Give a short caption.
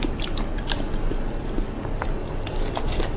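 Close-miked chewing and crunching of soy-sauce-marinated shrimp heads.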